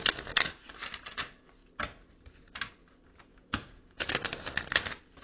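A tarot deck being shuffled by hand: two runs of rapid clattering, one right at the start and one about four seconds in, with single taps of cards in between.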